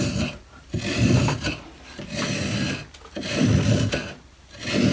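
Curve-soled Record 151 spokeshave, just restored with a freshly sharpened blade, taking fine shavings off a curved wooden workpiece: five rasping strokes about a second apart, each pass ending before the next begins.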